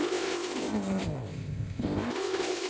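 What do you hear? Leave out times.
Honda CBR1100XX Super Blackbird's inline-four engine, standing still, revved through a stainless oval Mass aftermarket exhaust. There are about a dozen throttle blips, each a quick rise in pitch and a slower fall back to a steady idle.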